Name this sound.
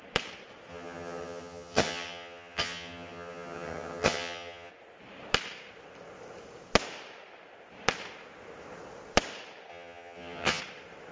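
firework cake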